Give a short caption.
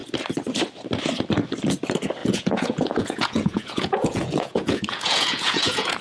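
Bare feet stamping and shuffling on gym mats as two men grapple and scramble, a quick, irregular run of thuds and scuffs.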